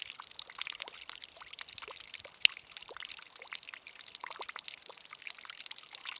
rain on roof and trees - water butt during rain
stafsäter recordings.
recorded july, 2008.
sweden